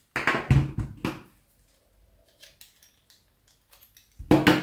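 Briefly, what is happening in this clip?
Handling noise from a camera and its microphone mount being picked up and fitted: a click.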